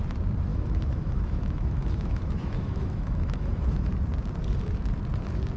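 Steady rain, with scattered drops ticking irregularly close by over a constant low rumble.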